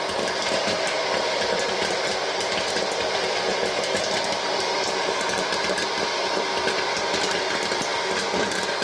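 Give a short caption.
Vintage Wear-Ever Popcorn Pumper electric hot air popper running, its blower giving a steady rushing noise, with scattered light ticks of kernels popping.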